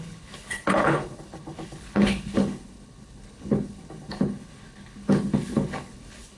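Handling noise from a metal laboratory retort stand: irregular knocks and clicks as its clamps are adjusted and a laser and a CD holder are fixed onto it.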